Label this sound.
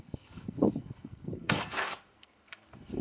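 shovel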